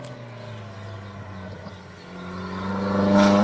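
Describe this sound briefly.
Race-prepared Opel Corsa's engine accelerating hard and backing off again and again as it weaves through slalom cones, its pitch climbing and falling in repeated sweeps.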